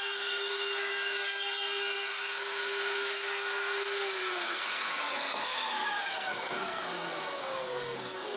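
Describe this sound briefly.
Plunge router running at full speed as its bit cuts dovetail pins in wood stock, guided along a template: a steady whine mixed with cutting noise.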